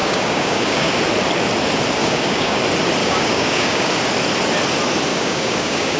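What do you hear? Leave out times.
Shallow water running steadily over sand where it flows into the sea, a constant even rush.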